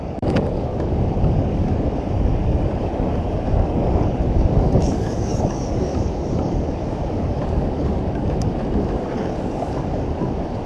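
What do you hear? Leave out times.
Strong river current rushing around a wading angler, with wind buffeting the microphone: a steady, dense rushing noise.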